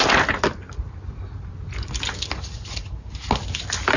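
Cardboard eyeshadow palette packaging being handled: a brief scuffing rustle at the start, a single click about three and a half seconds in, and another rustle near the end.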